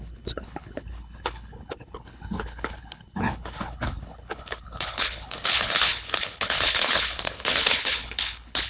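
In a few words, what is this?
firework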